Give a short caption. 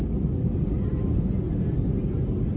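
Airbus A319 cabin noise in flight shortly after takeoff, heard from a seat over the wing: a steady low roar of the jet engines and rushing air.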